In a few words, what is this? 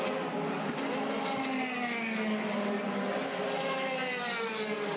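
race car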